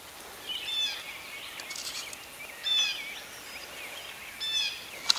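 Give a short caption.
Songbirds singing in a dawn chorus: many short, high chirps and whistled phrases, one after another, some from more than one bird.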